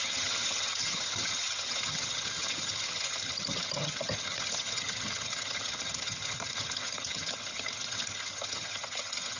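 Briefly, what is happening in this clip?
Egg frying in hot oil in a nonstick skillet: a steady crackling sizzle full of small spattering pops.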